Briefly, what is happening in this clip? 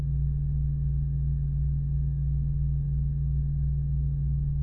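Semi truck engine humming: one deep, unchanging tone over a lower rumble, holding the same pitch and level throughout.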